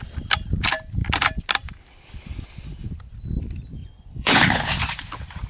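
A single unsuppressed rifle shot about four and a half seconds in, fired with the suppressor taken off, very loud with a short ringing tail. A few light clicks come before it.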